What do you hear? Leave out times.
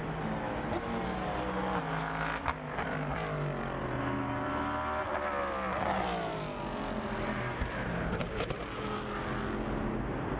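Endurance race cars lapping through a corner one after another, their engine notes rising and falling as each passes, over a continuous roar from cars elsewhere on the circuit.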